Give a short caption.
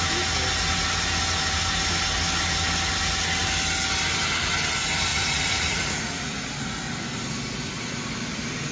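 Mazak Smooth G CNC lathe running.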